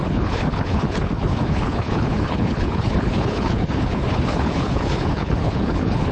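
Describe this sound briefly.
ALCO diesel-electric locomotive running under way, a steady heavy engine and rail noise with wind buffeting the microphone.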